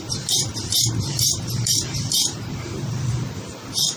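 Scissors cutting through a folded strip of plain cloth: a run of about six crisp snips, roughly two a second, that stops about two and a half seconds in.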